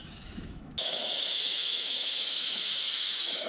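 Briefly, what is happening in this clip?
A low outdoor rumble with a few short bird chirps.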